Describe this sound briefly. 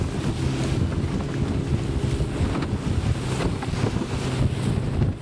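A motor boat's engine running with a steady drone, under heavy wind buffeting the microphone and the rush of choppy sea water past the hull.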